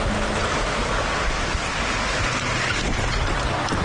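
Steady rushing of a river's flowing water, mixed with wind buffeting the microphone. A few light clicks and rustles come in the second half.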